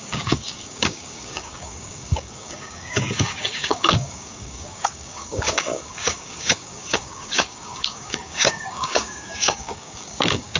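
Tarot cards being shuffled by hand: a run of short, sharp card clicks and snaps at irregular intervals, coming more often in the second half, the loudest about ten seconds in.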